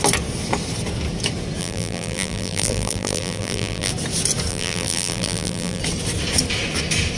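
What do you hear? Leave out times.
A few sharp metallic clicks and knocks from work on the machine.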